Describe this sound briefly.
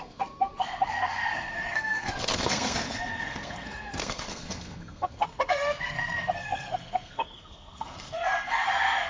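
Gamecock roosters crowing one after another.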